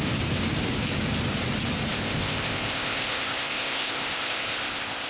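Heavy rain pouring onto a lawn and concrete, with drops striking close by, and a low rumble of thunder that is strongest in the first half and dies away.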